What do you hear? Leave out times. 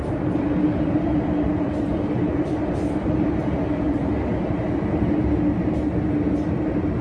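An MTR M-Train electric multiple unit running at speed through a tunnel, heard from inside the car. It is a steady rumble with a strong, even hum and a few faint scattered ticks.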